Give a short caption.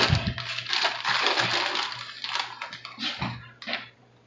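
Plastic bag of shredded lettuce crinkling and rustling as it is handled and the lettuce is pulled out, in two spells with a short pause between.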